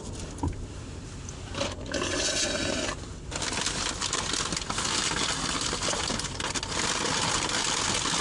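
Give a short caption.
Food packaging crinkling and rustling as it is handled and opened, with a few light knocks.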